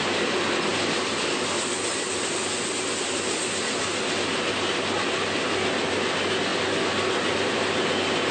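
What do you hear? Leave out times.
Air-screen seed cleaner running steadily: a loud, dense, even machine noise from its shaking screens and drive.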